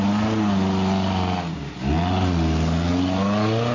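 Small 4x4's engine revving hard as it churns through a deep muddy rut. The revs rise and fall, drop off sharply for a moment about two seconds in, then climb back and hold high.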